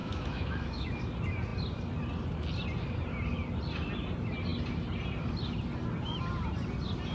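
Small birds chirping and twittering in quick short calls throughout, over a steady low rumble of outdoor background noise.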